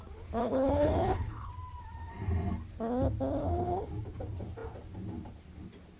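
A hen giving two drawn-out, wavering clucking calls, about half a second in and again about three seconds in, over a steady low rumble of camera and handling noise.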